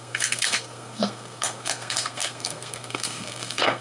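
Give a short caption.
Protective plastic film being peeled off a new iPhone XS Max: a run of short, irregular crinkly crackles and ticks.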